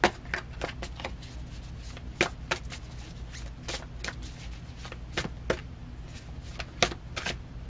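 Tarot deck being shuffled by hand, overhand style: cards slapping against each other in irregular sharp snaps, a few each second, over a steady low hum.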